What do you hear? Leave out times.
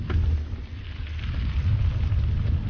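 Wind buffeting the microphone of a camera on a moving mountain bike, a loud low rumble that swells and dips with the riding over dirt singletrack.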